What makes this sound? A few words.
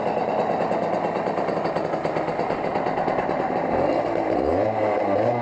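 moped engine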